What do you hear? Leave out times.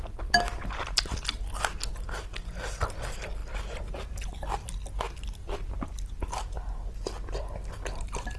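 A person chewing a mouthful of rice vermicelli and crisp raw greens, with many small wet crunches and crackles all through.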